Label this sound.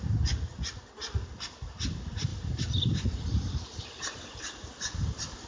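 bee smoker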